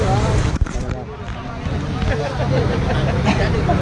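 Men's voices talking over a steady low rumble, with a single sharp knock just under a second in.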